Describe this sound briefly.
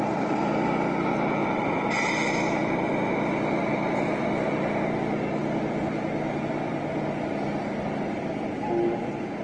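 Scale RC trucks driving past, their sound modules playing a steady truck-engine rumble along with the running gear.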